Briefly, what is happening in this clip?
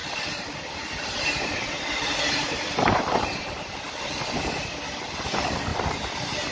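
Intermodal freight train's container and trailer cars rolling past close by: a steady rumble of steel wheels on rail with occasional clanks.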